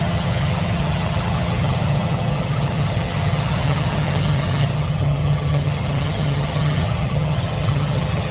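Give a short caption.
Jeep Cherokee XJ's 2.5-litre VM Motori turbo-diesel engine running steadily under load as it drives through mud.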